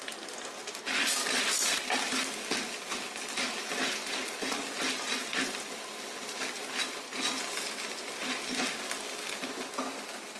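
Metal ladle stirring and scraping dals, coriander seeds and dried red chillies around an aluminium kadai as they roast in a little oil. The stirring starts about a second in, is loudest at first, then goes on as irregular clinks and scrapes.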